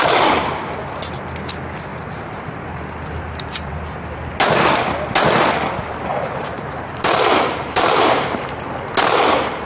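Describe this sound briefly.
Semi-automatic pistol firing during a USPSA Production stage run: about twenty sharp shots, mostly in quick pairs, each trailing off in an echo.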